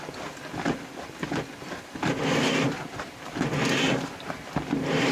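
Wood fire crackling with sharp pops, and three longer hissing surges, about two seconds in, at four and a half and near the end, as a feathered chicken is singed in the flames.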